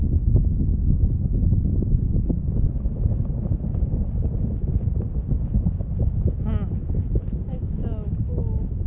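Steady low rumble of wind buffeting the microphone while hanging beneath a parasail in flight. A voice speaks briefly a couple of times near the end.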